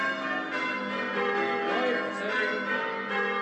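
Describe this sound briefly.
Change ringing on a ring of eight church bells with a 10 cwt tenor in G, the bells struck one after another in a steady, unbroken rhythm.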